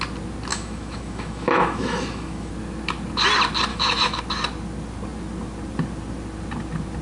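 Small tool clicks and a sharp knock about one and a half seconds in, then a cordless drill run in several short stuttering whirs over about a second, as if tightening a bit in its chuck.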